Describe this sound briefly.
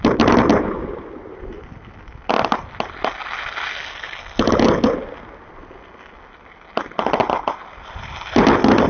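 Aerial fireworks shells bursting one after another.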